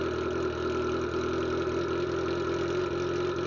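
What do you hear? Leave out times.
Very loud 2010 Kawasaki Z1000 inline-four exhaust through Vance & Hines Urban Brawler slip-on mufflers with no silencer inserts, idling on the stock headers with about five quick throttle blips.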